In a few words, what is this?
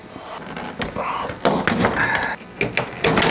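power ratchet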